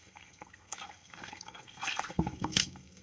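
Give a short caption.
Wet slaps and splashes on a wet concrete floor as a freshly caught eel and catfish are handled.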